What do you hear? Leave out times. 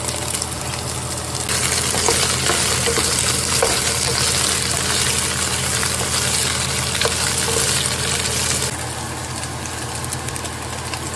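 Diced meat frying in a nonstick pan over a steady low hum.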